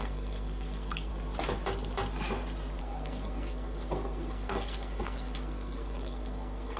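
Wooden spoon stirring a thick tomato-sauce pork stew in a frying pan, with scattered scrapes and knocks against the pan, over a steady low hum.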